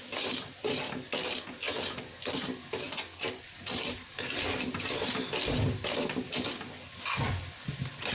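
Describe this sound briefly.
A spoon stirring and scraping a pan of cooking jackfruit toffee mixture in many short, uneven strokes.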